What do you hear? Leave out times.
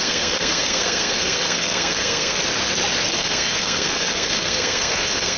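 Nature recording: a steady rush of flowing stream water.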